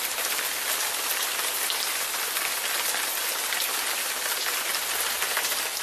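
Steady rain falling, with a few louder single drops standing out. It fades in at the start and fades out just before the end.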